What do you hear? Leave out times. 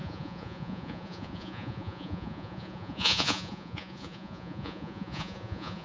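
Eating sounds.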